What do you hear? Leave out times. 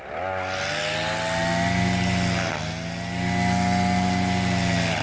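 Kamato two-stroke petrol brush cutter running at high revs while cutting grass.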